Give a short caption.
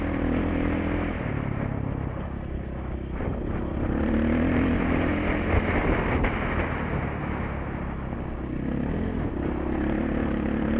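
Dirt bike engine heard from the rider's helmet, revving up and dropping back again and again as the bike is ridden along a rough trail.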